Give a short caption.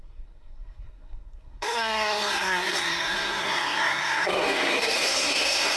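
Power tools cutting wood. A motor's whine falls in pitch.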